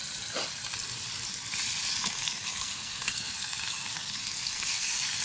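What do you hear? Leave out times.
Raw tuna steaks sizzling in hot vegetable oil in a frying pan as more steaks are laid in: a steady, high hiss with a few faint clicks.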